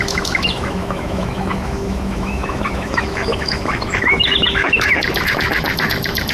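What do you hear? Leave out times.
A flock of ducks calling, with many scattered short quacks and high, brief calls.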